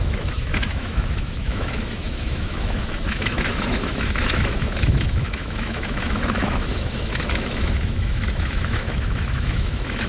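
2020 Norco Torrent HT steel hardtail mountain bike riding down a rough dirt trail. The tyres give a steady low rumble, and the bike rattles and clatters over bumps throughout.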